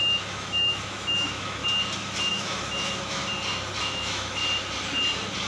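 Mitsubishi forklift backing up, its reverse alarm beeping about twice a second over the steady hum of its engine.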